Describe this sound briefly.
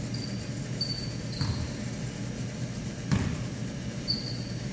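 A basketball bouncing and thudding on a hardwood gym floor at irregular intervals, about eight knocks, echoing in the large hall. Short, high sneaker squeaks from players moving on the court come in between.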